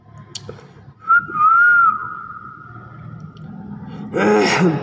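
Common hill myna whistling one long, clear note that wavers in pitch and fades, then giving a short, harsh, voice-like squawk near the end.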